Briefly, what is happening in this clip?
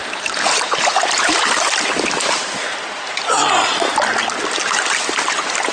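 Shallow creek water splashing as a hooked brown trout thrashes and is grabbed by hand.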